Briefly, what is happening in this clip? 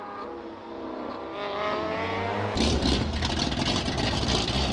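Cars driving past with engines revving hard. A Lamborghini Aventador SVJ's V12 accelerates away.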